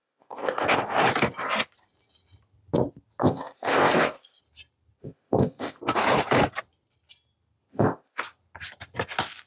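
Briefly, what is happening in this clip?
Parts being unpacked from a foam-lined cardboard box: pieces pulled out of the foam insert and set down on a table, making irregular scrapes, rustles and thunks.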